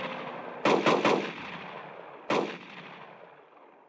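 Gunshots with long echoing tails: three in quick succession about a second in, then a single shot about two and a half seconds in, its echo dying away near the end.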